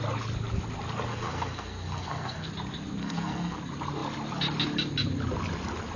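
Water trickling and dribbling in the rain, a steady wash of sound, with a quick run of sharp clicks about four and a half seconds in.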